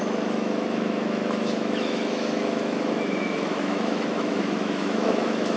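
Steady hum of a running engine or motor, even and unchanging, with a few faint high chirps over it.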